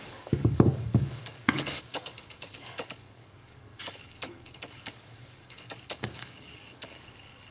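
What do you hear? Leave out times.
Hands handling a sneaker and its foam insoles: irregular rustles, taps and clicks.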